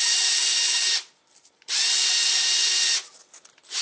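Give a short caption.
Cordless drill spinning a small wooden wheel on a mandrel while 220-grit sandpaper is held against it to sand off a leftover edge.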